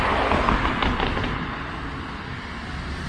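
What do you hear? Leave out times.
A motor vehicle passing on the street.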